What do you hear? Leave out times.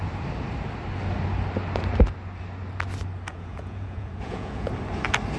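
Street traffic noise: a motor vehicle's steady low engine hum.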